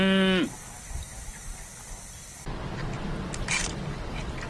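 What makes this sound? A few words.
cow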